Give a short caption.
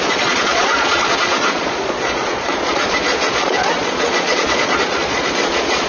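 A hand rubbing and scrubbing the top of a stove.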